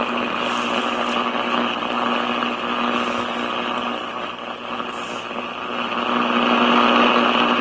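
Hiss and static from a Realistic DX-302 shortwave receiver's speaker as it is tuned across about 2.1–2.3 MHz between stations, over a steady low hum. The hiss dips about four and a half seconds in, then swells as the preselector is peaked and the volume picks up.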